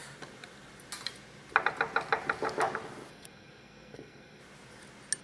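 Light metallic clicking from small steel valve-train parts being worked at a small-block Chevy 283 cylinder head while the valve keepers are removed: a quick run of about eight clicks with a short ring about one and a half seconds in, and a few single ticks either side.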